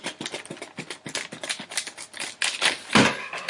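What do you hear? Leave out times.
Scissors cutting open a thin clear plastic packet, the plastic crinkling and rustling as it is handled and snipped.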